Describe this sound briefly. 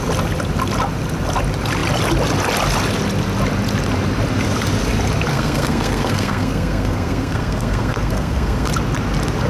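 Water splashing around a sea kayak being rolled.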